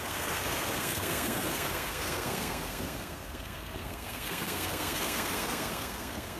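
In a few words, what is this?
waves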